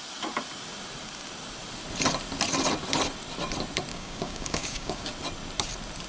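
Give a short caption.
Chicken and sausage in pan sauce sizzling steadily in a skillet.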